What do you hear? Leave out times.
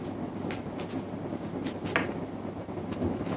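Scattered light taps and scrabbling of a British Shorthair kitten at play, its paws and claws on the rug, the wooden floor and the sofa's fabric.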